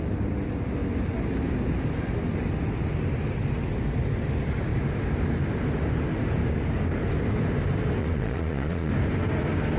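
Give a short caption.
Wind buffeting the microphone: a steady low rumble.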